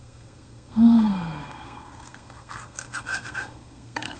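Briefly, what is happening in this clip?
A knife cutting a Scotch bonnet pepper on a cutting board.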